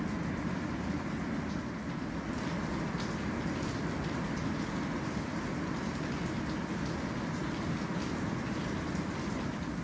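Liquid poured from a plastic jug, then from a bottle, into jugs standing on a kitchen scale, over a steady rushing noise.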